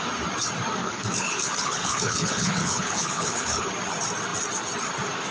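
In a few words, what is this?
soil handling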